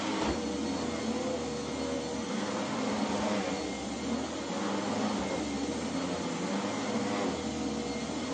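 Upright vacuum cleaner running steadily on the floor: a continuous motor drone that swells and eases a little every couple of seconds.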